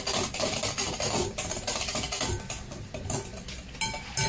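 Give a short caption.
Stainless wire whisk beating eggs in a glass bowl: fast, faint ticking of the wires against the glass and slosh of the liquid.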